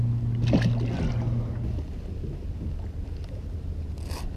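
A steady low electric hum from the bass boat stops about two seconds in, over faint wind and water noise. A brief knock comes about a second in, and a short hissy burst near the end.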